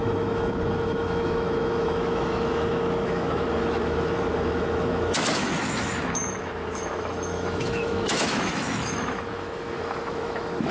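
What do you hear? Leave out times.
Tank engine running with a steady hum and a held tone.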